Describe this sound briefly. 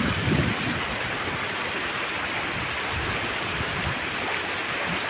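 Steady rush of flowing river water.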